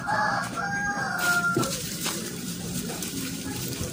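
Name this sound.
rooster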